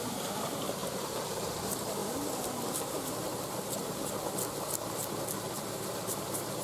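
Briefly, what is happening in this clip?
Knife scraping and cutting the rind off a ripe pineapple.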